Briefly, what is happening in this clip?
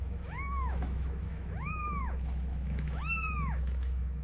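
Newborn kittens mewing.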